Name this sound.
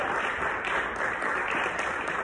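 audience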